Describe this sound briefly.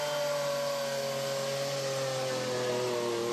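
Mack semi truck's diesel engine at full throttle, pulling a weight sled.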